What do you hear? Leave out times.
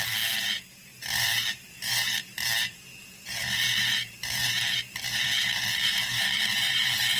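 High-speed rotary tool with a carbide burr grinding into a two-stroke chainsaw crankcase, cutting (trenching) the transfer passages.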